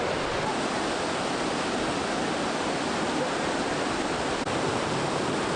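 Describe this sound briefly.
Waterfall and river water rushing, a loud, steady, even sound of falling and flowing water.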